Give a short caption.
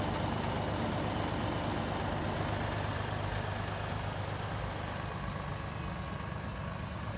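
New Holland compact loader tractor's diesel engine running steadily as the tractor drives off, slowly getting quieter.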